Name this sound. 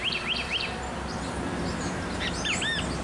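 bird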